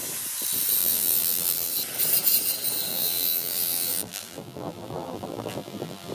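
Angle grinder grinding cutting burrs off a thick steel block, a steady high hiss that stops abruptly about four seconds in. Quieter handling noise and light knocks of the steel piece follow.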